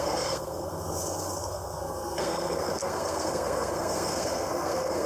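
Catamaran's engine running with a steady low hum, under a haze of water and air noise.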